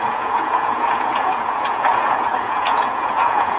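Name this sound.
flapping sheet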